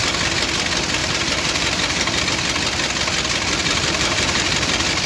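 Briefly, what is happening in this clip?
Boat dredger's engine running steadily and loudly with no change in pace, mixed with the rush of sand-and-water slurry churning into the pit.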